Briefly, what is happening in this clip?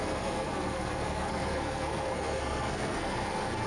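Cessna 172's engine and propeller droning inside the cabin on final approach, with steady airflow noise.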